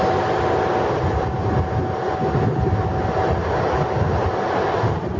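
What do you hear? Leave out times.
DB class 103 electric locomotive running with a steady mechanical hum carrying several held tones.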